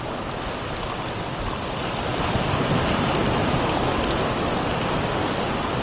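Surf washing up the beach: a steady wash of water noise that swells a little about two seconds in.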